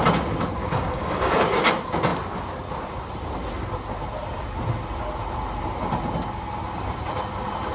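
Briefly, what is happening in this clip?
JR East E721-series electric train heard from inside the carriage while running: a steady rumble of wheels on rail with irregular clicks and knocks throughout.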